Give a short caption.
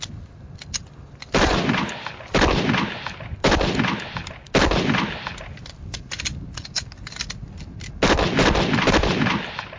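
Several Glock pistols fired by a row of shooters.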